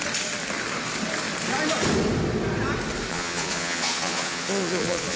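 Hail and heavy rain pelting a wet paved surface, a dense steady patter that swells about halfway through. A person's voice is heard briefly near the end.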